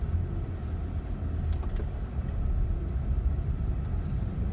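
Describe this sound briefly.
A car driving slowly, heard from inside the cabin as a steady low rumble of engine and tyres, with a few faint clicks.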